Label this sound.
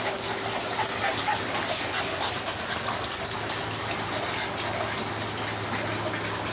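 dog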